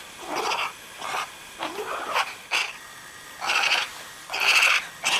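Serval calling: a run of about nine short, breathy cat-like calls with brief gaps between them.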